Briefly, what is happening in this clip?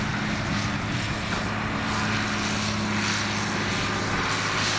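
John Deere 4960 tractor's six-cylinder diesel engine running steadily under load as it pulls and drives a Kuhn Knight 8124 Pro Twin Slinger manure spreader that is spreading manure.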